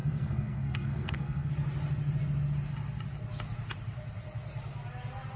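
A steady low hum, which eases a little about three seconds in, with a few sharp plastic clicks as the tripod's phone clamp is handled.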